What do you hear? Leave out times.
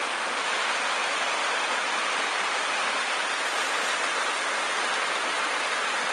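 Rocky trout stream rushing over riffles and boulders: a steady, unbroken rush of water.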